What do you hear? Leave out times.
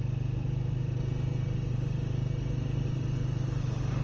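Honda 125 motorcycle's single-cylinder four-stroke engine running steadily under way, heard from the rider's seat.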